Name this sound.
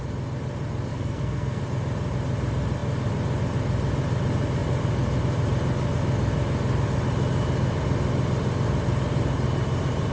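fire engine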